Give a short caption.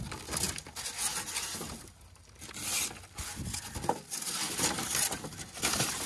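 German shepherd digging with its front paws in a plastic kiddie pool full of styrofoam scraps: claws scraping the plastic floor while the foam pieces crunch, squeak and knock together in a steady, irregular run of crackles.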